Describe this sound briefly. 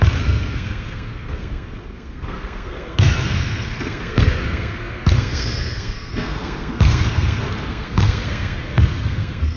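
Basketball bouncing on a hardwood gym floor.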